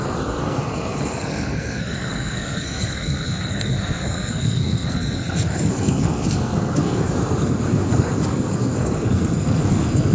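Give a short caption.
Small backpacking gas canister stove burning steadily under a pot, a continuous even rushing noise, with wind rumbling on the microphone.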